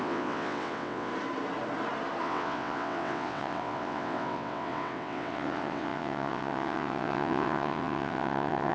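LAPD police helicopter making another low pass, its steady rotor and engine noise growing louder near the end as it approaches.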